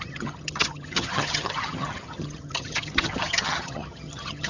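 Jigging rod and reel being worked to bring in a big hooked fish, with scattered clicks and splashy water noise over a steady low hum.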